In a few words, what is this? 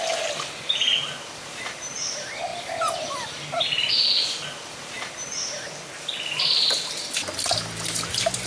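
water wheel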